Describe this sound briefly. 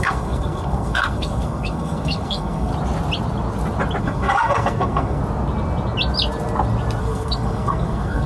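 Gamefowl hen and her chicks: short, scattered clucks and peeps over a low steady background.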